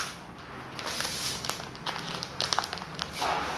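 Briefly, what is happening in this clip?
Clear plastic bag crinkling and rustling as it is handled, with irregular sharp crackles.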